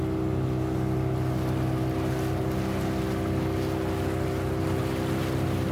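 Engine of an eight-seater motorboat running at a steady cruising speed: a constant, even drone with a hiss over it.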